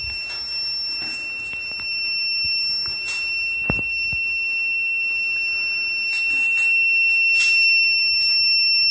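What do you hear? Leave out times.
Handheld CO2 meter's warning alarm sounding as one continuous high-pitched tone: the CO2 level it reads inside a worn respirator has passed the safe limit.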